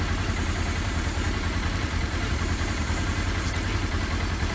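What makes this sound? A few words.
UTV engine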